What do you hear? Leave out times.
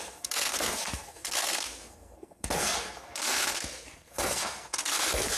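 Aerial fireworks going off in quick succession.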